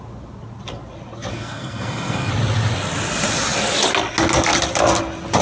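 Skateboard wheels rolling on concrete, growing louder as the board approaches, then a quick run of sharp clacks as the board's deck and wheels hit the concrete, about four or five within a second and a half, before it stops.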